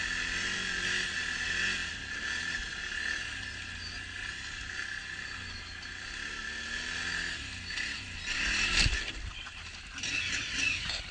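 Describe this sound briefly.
Can-Am Renegade XMR 1000's V-twin engine running under changing throttle, its pitch rising and falling as the ATV is ridden.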